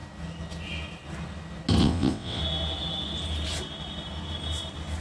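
A stainless steel mixer-grinder jar being handled: a single sharp clunk about two seconds in, over a low steady hum, followed by a faint high steady tone.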